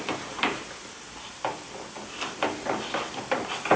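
Hand screwdriver turning a screw that holds an LCD TV's inverter board to the chassis: irregular short clicks and scrapes of metal on metal and plastic, with a quieter gap about a second in and more clicks near the end.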